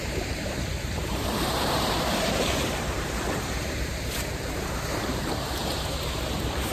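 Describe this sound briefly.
Small waves washing onto a sandy beach, with wind on the microphone.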